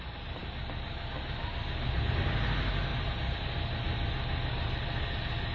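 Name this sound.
car engine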